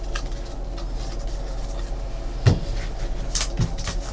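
Soft knocks on the tabletop about two and a half and nearly four seconds in, then crinkling of a foil trading-card pack as a hand picks it up from the stack, over a steady low hum.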